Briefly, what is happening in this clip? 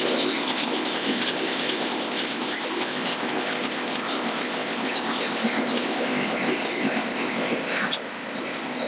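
Tortilla chip production line machinery running: a steady, dense mechanical din from the dough sheeting rollers and conveyor.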